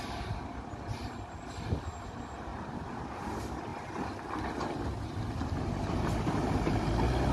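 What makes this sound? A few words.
truck engine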